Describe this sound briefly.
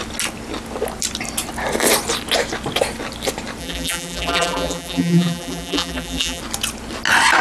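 Close-miked mouth sounds of a person eating: biting and chewing kimchi dumpling and crunchy stir-fried anchovies, with many sharp, wet clicks and crunches.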